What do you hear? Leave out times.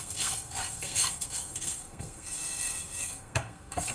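Wooden spatula stirring fenugreek seeds as they dry-roast in a nonstick frying pan: repeated scraping strokes with the seeds rattling against the pan.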